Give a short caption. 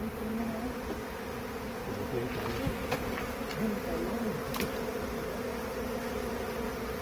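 Honeybees from an opened colony buzzing steadily in a dense mass as its comb is cut out.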